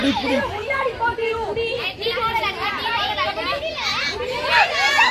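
Many girls' voices shouting and calling out at once during a kabaddi raid, overlapping throughout.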